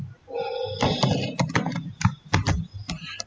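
Typing on a computer keyboard: a run of irregular key clicks as a word is typed out.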